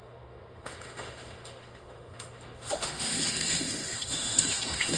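Water running from a bathtub spout into the tub, starting about three seconds in, with light clicks from the faucet handle being spun. The faucet stem is stripped, so the handle keeps turning without stopping.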